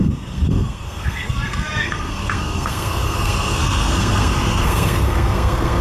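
Voices briefly at the start, then a steady low outdoor rumble that swells slightly, with a short high warbling sound about a second in.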